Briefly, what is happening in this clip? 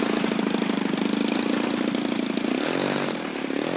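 Large-scale RC model airplane's gas engine flying past, its pitch sliding up and down as the plane passes and the throttle changes.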